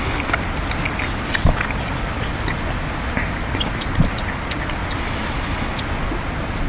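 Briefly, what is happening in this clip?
A young child chewing food quietly, with a few faint mouth clicks and smacks scattered over a low background hush.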